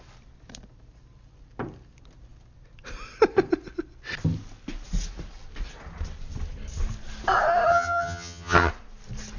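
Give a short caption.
A dog whining briefly behind a door, over the low rumble and knocks of a large wheel and tyre being rolled along the floor.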